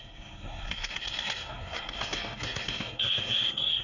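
A small farm tractor's engine chugging in rapid, even knocks. Near the end come three short shrill whistle blasts from a traffic policeman's whistle, signalling the tractor to stop.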